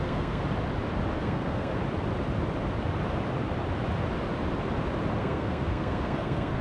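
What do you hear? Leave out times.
Steady rush of river water flowing fast.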